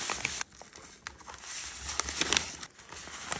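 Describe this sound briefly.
Packaging handling.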